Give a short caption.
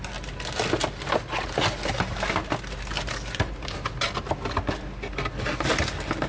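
Clear plastic wrapping crinkling and rustling in irregular bursts as it is handled and pulled off by hand.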